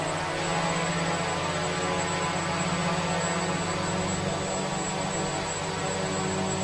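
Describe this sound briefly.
Small FPV quadcopter's electric motors and propellers running in flight, a steady multi-tone buzzing whine that sways slightly in pitch as the throttle changes. A thin steady high whistle sounds over it throughout.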